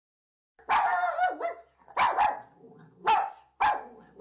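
French bulldog barking: a run of about six sharp barks starting about a second in, the first one drawn out, two close together in the middle.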